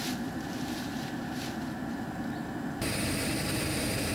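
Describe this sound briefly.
Light metal clinks of a camp kettle and cookware being handled, over a steady low rush, with a few faint high chirps now and then.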